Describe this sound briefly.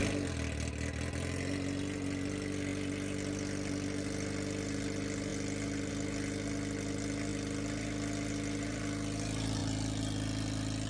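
2004 Yamaha R6's 600cc inline-four cold-started with the muffler removed, running straight out of the stock header.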